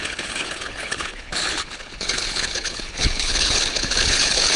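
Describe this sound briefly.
Sled sliding down a snowy slope.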